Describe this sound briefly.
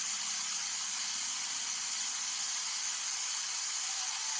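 Steady rushing hiss of air from electric fans running in a large hall.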